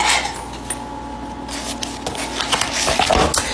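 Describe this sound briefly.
Soft rustling and handling of a glossy magazine's pages.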